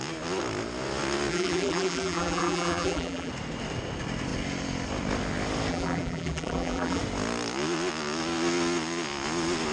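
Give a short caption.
Dirt bike engine heard on board, revving up and dropping back again and again as the rider accelerates and backs off around the track.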